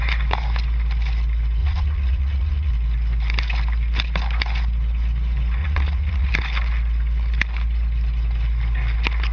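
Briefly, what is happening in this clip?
Floatplane's engine running steadily at taxi power as a low drone, with reeds repeatedly brushing and scraping against the camera and floats.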